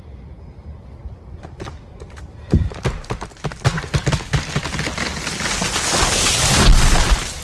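Quick knocks and rustling, then a rushing noise that swells to a loud, deep thud about six and a half seconds in and fades. It is heard as something really big moving in the forest.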